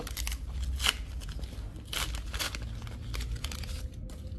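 Flesh and Blood trading cards being handled and sorted: a run of short rustling, crinkling scrapes, the sharpest about a second in.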